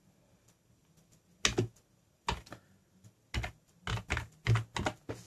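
Typing on a computer keyboard: a run of separate, unevenly spaced keystrokes starting a little under one and a half seconds in, after a quiet opening, as a short word is typed into a search box.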